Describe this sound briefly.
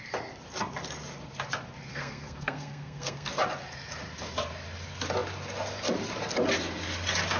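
A long screwdriver scraping and prying hardened, brittle expanding foam out of a rusted steel body cavity, the C-pillar of a 1974 VW Super Beetle.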